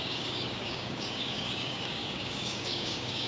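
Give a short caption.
A large flock of budgerigars chattering and chirping continuously in an indoor aviary, over the steady hum of the wall extractor fans.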